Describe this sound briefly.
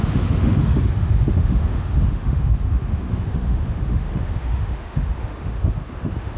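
Small waves breaking and washing across a shallow coral reef flat at low tide.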